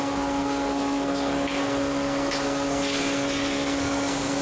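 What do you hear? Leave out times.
A 3000-ton hot forming press running with a steady hum of several tones that shifts pitch a few times. Scattered scrapes and knocks of steel bars against the hot dished tank head sound over it.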